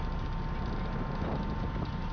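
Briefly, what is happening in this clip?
Crab boat's engine and hydraulics running steadily with a steady whine, wind buffeting the microphone, and a few sharp knocks of gear on deck.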